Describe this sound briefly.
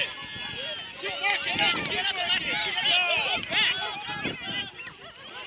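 Many voices calling and shouting over one another from spectators and young players on the sidelines.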